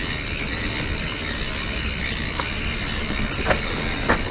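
Mountain bike riding fast through dirt berms: a steady rush of tyre and wind noise, with a few sharp clicks and rattles from the bike.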